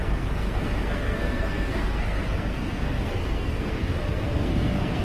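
Steady city street ambience: a continuous low rumble of road traffic with no distinct single event.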